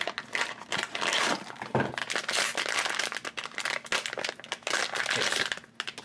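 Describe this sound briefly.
Foil blind bag crinkling as it is handled and worked open with the fingers: a dense, irregular crackling that runs on with short pauses.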